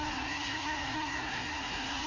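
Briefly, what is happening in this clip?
FPV quadcopter's electric motors and propellers whining, the pitch wavering up and down with the throttle.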